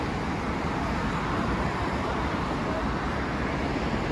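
Steady noise of road traffic on a busy multi-lane road, cars passing continuously.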